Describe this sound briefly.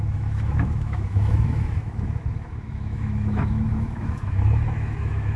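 JCB 3DX backhoe loader's diesel engine running under load while the backhoe digs soil, its note swelling and easing as the hydraulics work. A few short clanks from the bucket and arm.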